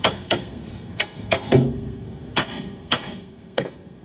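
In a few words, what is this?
ratchet wrench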